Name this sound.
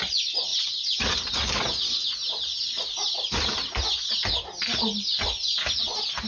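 chicken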